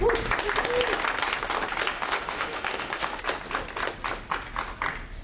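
Audience applause: many hands clapping irregularly, thinning out and stopping about five seconds in.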